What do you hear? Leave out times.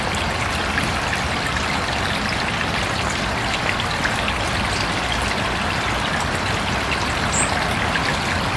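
Water of a small artificial backyard stream trickling and pouring steadily, with a few brief high bird chirps now and then.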